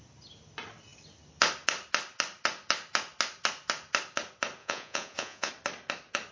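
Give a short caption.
Kitchen cleaver chopping on a thick round wooden chopping board.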